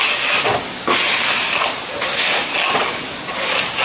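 Hairbrush strokes through long hair: soft repeated swishes, about one a second.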